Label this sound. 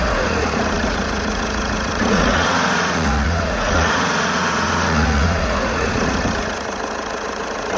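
diesel engine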